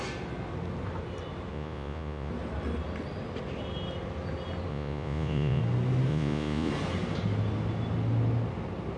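Beaten eggs sizzling in oil on a hot iron griddle, with a few light clinks of a spoon and cup near the start. A motor vehicle's engine runs close by, getting louder from about halfway through for some three seconds, then dropping back.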